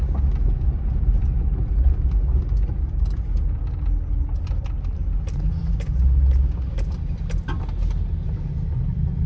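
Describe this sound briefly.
Low, steady rumble of a 2009 Ford Crown Victoria Police Interceptor's V8, heard from inside the cabin, with light clicks and rattles scattered through.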